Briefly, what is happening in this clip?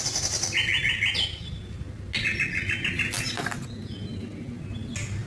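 Die-cut pieces of a 3D puzzle being pressed out of their printed sheet by hand: sharp snaps as pieces break free, between short, high-pitched scraping sounds.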